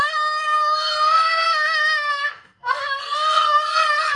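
French bulldog howling in two long, high-pitched, steady wails. The first lasts about two and a half seconds; the second starts about three seconds in and is a little shorter.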